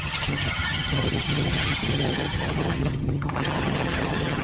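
Riding on a two-wheeler: wind rushes over the microphone with the engine running underneath, growing a little louder over the first few seconds.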